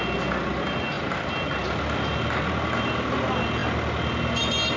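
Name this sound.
reversing alarm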